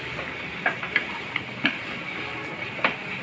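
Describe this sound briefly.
Wooden spatula stirring a thick coconut mixture in a nonstick kadhai, giving about half a dozen irregular light taps and scrapes against the pan.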